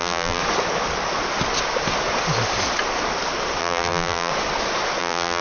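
A steady high-pitched insect drone, crickets or cicada-like, over the even rush of a river, with a few faint clicks.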